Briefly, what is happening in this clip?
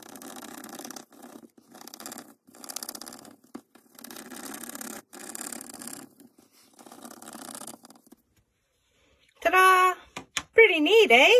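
Wax crayon rubbed back and forth across paper laid over a cardboard relief template.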